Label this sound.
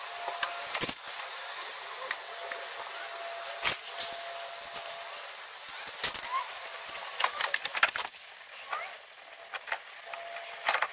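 gas torch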